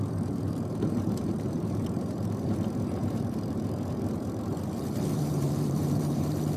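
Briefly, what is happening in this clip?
Vauxhall Vectra B's 2.5-litre X25XE V6 engine running steadily, heard close up, with the blowing noise its owner is trying to diagnose.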